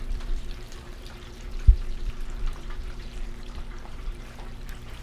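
Battered rock shrimp tempura deep-frying in hot oil, a light crackling sizzle during its second fry to crisp the batter, over a steady low hum. A single low thump about one and a half seconds in.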